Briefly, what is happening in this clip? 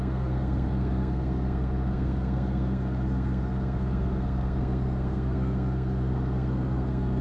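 Single-engine Cessna's piston engine and propeller droning steadily in flight, heard from inside the cockpit, with a strong, unchanging low hum.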